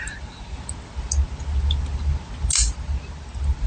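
A quiet pause with a faint low hum, broken by a few small ticks and one sharp, short click about three-quarters of the way through.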